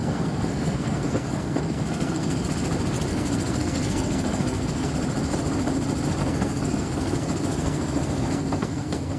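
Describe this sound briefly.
Small engine of a motorised railcart (speeder) running steadily while the cart rolls along the rails, with the steady noise of its wheels on the track.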